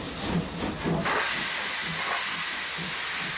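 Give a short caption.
Class 01 steam locomotives working hard with a train.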